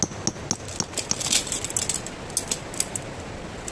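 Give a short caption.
Metal tent pole sections clicking and clinking together as the shock-corded poles are unfolded and snapped into place.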